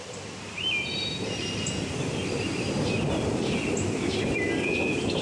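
Outdoor nature ambience: small birds chirping and calling again and again over a steady rustle of wind, which grows louder about half a second in.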